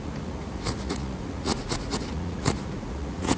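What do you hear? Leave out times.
Felting needle stabbing repeatedly into a wool-felt cat nose: about fifteen faint, short, irregular pokes, some sharper than others, over a steady low hum.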